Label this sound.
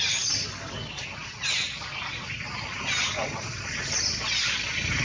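animal calls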